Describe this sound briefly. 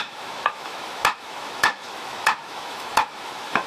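Hand hammer striking repeatedly in a steady rhythm, each blow a sharp knock with a short ring.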